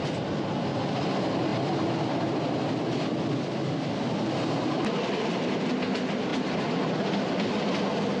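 Local passenger train running, heard from inside the carriage: a steady rumble and rattle of the coach on the rails, broken by a momentary dropout near the end.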